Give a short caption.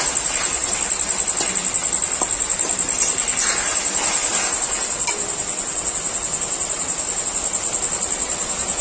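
A cricket trilling steadily at a high pitch.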